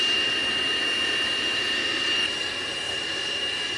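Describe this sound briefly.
Gas torch running with a steady hissing roar and a constant high whistle as it heats a bent steel edge red-hot for straightening.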